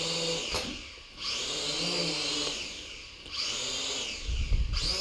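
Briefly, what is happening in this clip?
Syma X5C quadcopter's small motors and propellers whining in flight, the pitch rising and falling in three surges as the throttle is worked.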